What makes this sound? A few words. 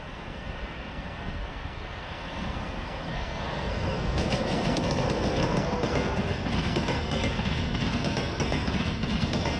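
passenger train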